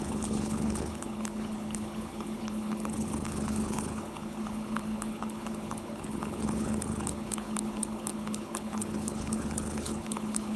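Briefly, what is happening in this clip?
Kitten purring steadily, the low rumble swelling and easing in slow cycles.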